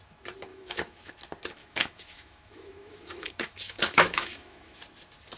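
A deck of tarot cards being shuffled by hand: a run of sharp card clicks and flicks at irregular intervals.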